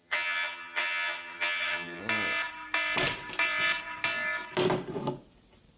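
Smartphone alarm going off: a buzzy beep repeating about every two-thirds of a second, joined from about halfway by sharp knocks and handling noise as the phone is grabbed.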